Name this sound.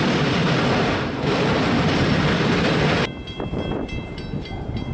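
train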